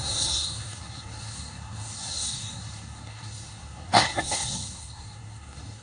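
A person's hissing, snorting breaths, with a short loud grunt-like vocal burst about four seconds in, over a steady low hum.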